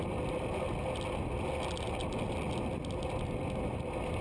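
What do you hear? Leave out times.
Steady rush of wind and road noise on a bicycle-mounted GoPro while riding.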